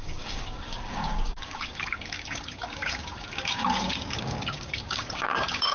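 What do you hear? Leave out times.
Water splashing and dripping onto a concrete floor as someone washes by hand, with scattered small knocks and clicks.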